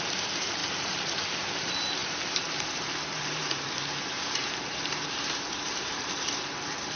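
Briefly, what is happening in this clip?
Shredded chayote and garlic sizzling as they are stir-fried in a pan on an induction cooktop: a steady frying hiss with frequent small pops of spattering oil and a faint steady hum underneath.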